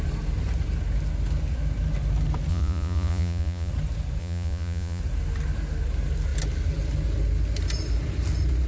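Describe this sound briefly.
A car being driven slowly, heard from inside its cabin: a steady low engine and road rumble with a few brief clicks and knocks.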